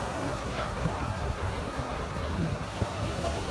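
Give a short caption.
Ocean surf breaking and washing up the shoreline, with wind buffeting the microphone.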